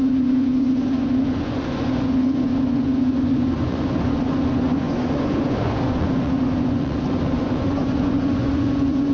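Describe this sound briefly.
Electric motor and propeller of a Sky Surfer 3 RC plane in flight, recorded on board.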